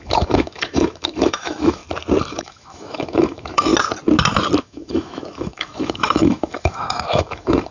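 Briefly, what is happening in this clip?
Close-miked eating.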